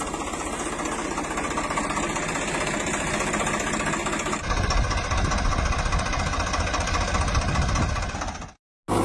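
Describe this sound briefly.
Tractor engine running and idling with a low rumble, heard in several segments joined by abrupt cuts.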